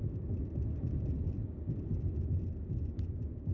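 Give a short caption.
Car driving on a rural road, heard from inside the cabin: a steady low rumble of engine and tyres on the pavement, with scattered small clicks through it.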